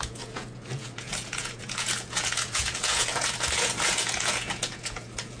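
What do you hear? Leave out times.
Cellophane wrappers of trading-card cello packs crinkling as gloved hands handle and open them.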